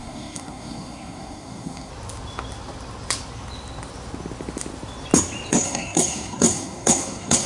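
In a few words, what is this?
hammer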